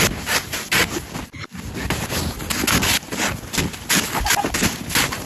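Snow shovel digging into and scraping through deep snow, a run of irregular crunches and scrapes as snow is scooped and thrown aside.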